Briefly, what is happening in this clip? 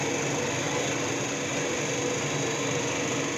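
Puffed-rice (muri) making machine running: a steady mechanical hum with a high hiss over it.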